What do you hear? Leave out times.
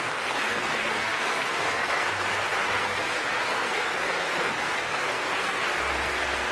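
Steady, hissing rush of noise.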